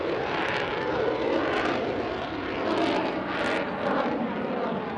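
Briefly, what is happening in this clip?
F-16 fighter jet in flight: the continuous rushing noise of its single turbofan engine, with a slowly wavering, sweeping tone.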